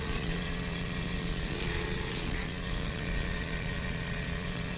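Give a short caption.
A 125cc single-cylinder four-stroke pit-bike engine in a Honda ATC70 three-wheeler running at a steady cruising speed, its muffler can loose, so that the rider first thought he had blown the engine. Wind rushes over the microphone.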